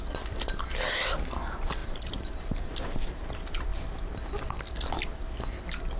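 A person chewing chicken momo close to the microphone, with many short wet mouth clicks. There is a brief breathy sound about half a second in.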